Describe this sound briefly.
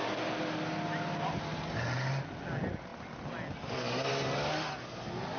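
Stockcar engines running and revving as the cars race around a dirt speedway oval, several engine notes overlapping and rising and falling in pitch.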